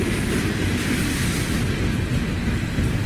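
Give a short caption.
Freight cars rolling past close by: a steady rumble of steel wheels on rail.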